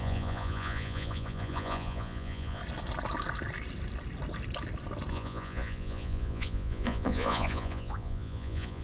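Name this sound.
rooster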